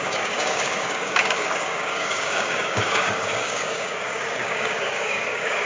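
Steady noisy background of a street-food griddle stall, with a few sharp clicks about a second and a half apart.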